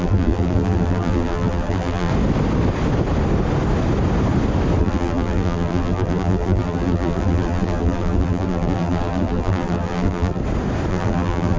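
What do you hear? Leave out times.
Steady road and wind noise from a car driving at an even speed, a constant low rush with no breaks or changes.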